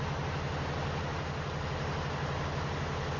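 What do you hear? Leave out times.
Lycoming O-320 four-cylinder aircraft engine and propeller running, heard inside a small plane's cockpit with steady wind noise.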